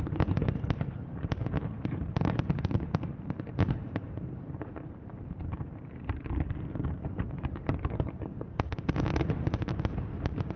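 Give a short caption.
Fireworks display.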